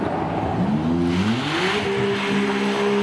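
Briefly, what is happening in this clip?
Maserati MC20's twin-turbo V6 held at high revs during donuts, with tyres squealing and spinning.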